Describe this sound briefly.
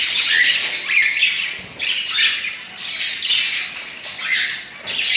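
A group of caged zebra finches chirping and calling together in busy bursts, with short lulls between them.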